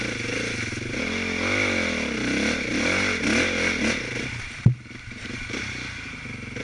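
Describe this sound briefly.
Off-road dirt bike engine running under constantly changing throttle, its pitch rising and falling as it rides the trail.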